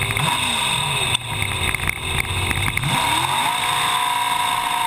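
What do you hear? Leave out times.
Dragster's engine running at idle, close to the microphone.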